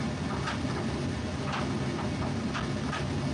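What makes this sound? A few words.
kitchen utensils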